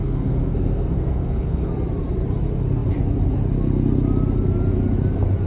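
Staten Island Ferry's engines running under way: a steady low rumble with rushing noise, and a faint whine that slowly rises and falls in pitch.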